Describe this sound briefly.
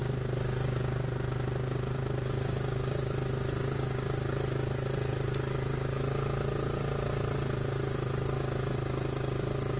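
Quad bike (ATV) engine running close up while driving through a shallow river.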